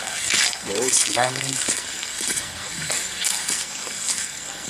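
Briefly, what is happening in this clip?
Footsteps on grass and a dirt path, a scatter of faint, irregularly spaced soft steps, with a thin steady high-pitched tone behind them.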